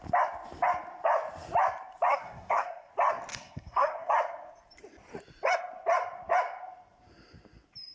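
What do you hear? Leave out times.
Hunting huskies barking at game.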